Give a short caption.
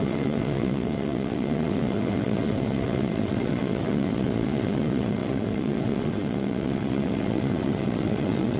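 Light aircraft's engine and propeller running steadily in cruise, heard from inside the cabin as a constant low drone with a faint steady whine above it.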